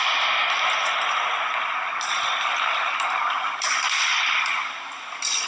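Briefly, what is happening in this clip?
Ice hockey game heard from the stands: sharp clacks and knocks of sticks, puck and boards over a steady rink noise of skates and crowd.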